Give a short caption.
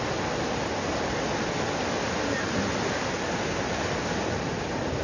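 Steady rush of flowing water, as from a stream or waterfall.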